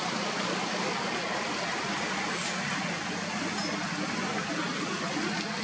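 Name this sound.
road traffic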